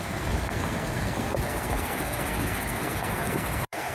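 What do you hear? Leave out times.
Steady forest ambience.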